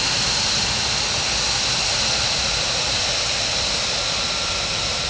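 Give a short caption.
An F-35's single Pratt & Whitney F135 turbofan running as the jet taxis past: a loud, steady jet noise with a high whine on top.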